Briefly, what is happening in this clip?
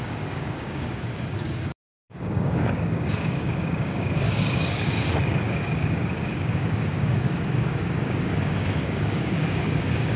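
Freight train of tank wagons rolling past at close range.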